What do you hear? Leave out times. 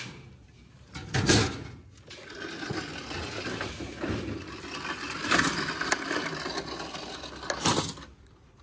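Steel-mesh utility trailer ramp gate being handled and lowered.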